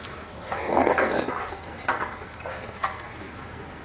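A person eating hand-torn sujebi dough with chopsticks: a loud slurp about half a second in, then chewing and a few light clicks.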